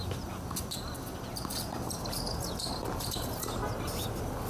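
Small birds chirping in quick high notes, mixed with a few sharp pocks of a tennis ball struck by rackets about two and three seconds in.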